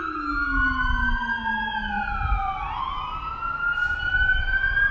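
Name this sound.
siren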